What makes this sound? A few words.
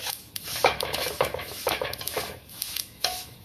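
spoon in pan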